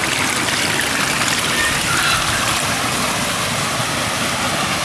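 Steady, even rushing outdoor noise with no distinct events, and a couple of faint brief high chirps about two seconds in.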